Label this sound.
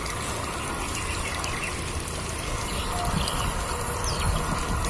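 birds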